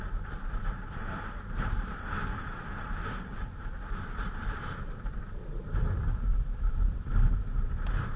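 An ATV engine running as it rides along a gravel trail, with wind buffeting the microphone.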